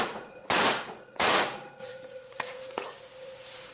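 Wooden loaf mold full of thick hot process soap banged down on a stainless steel table three times, each a sharp thunk about two thirds of a second apart, to settle the unpourable soap into the mold. A couple of lighter knocks follow, with a faint ringing tone lingering.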